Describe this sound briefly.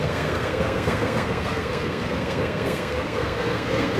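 Freight cars of a long mixed freight train rolling past close by: a steady rumble of steel wheels on rail with clickety-clack over the rail joints.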